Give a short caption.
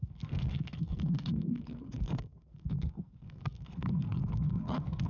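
Pool water heard with the microphone underwater.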